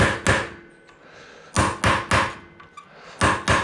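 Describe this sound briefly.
Hammer striking a steel pin punch set against the cone washers on an old Land Cruiser's front steering knuckle studs, knocking the washers loose.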